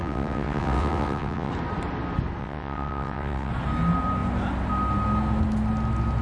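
Reversing alarm beeping about once a second, each beep a single high tone about half a second long, over the steady rumble of a running vehicle engine whose note rises about three and a half seconds in.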